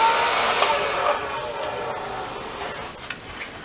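Toy mini leaf blower running with a steady whir, then winding down and fading out from about one and a half seconds in. A sharp click follows near the end.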